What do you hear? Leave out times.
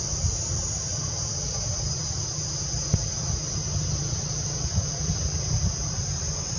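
Steady, high-pitched drone of an insect chorus, with a low rumble underneath.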